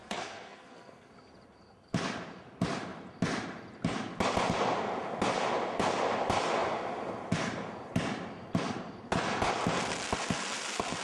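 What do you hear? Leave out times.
A 30-shot, 500-gram 'Magician' firework cake firing: a rapid series of sharp shots, each fading away, with glittering star bursts that swell into a dense crackle at times.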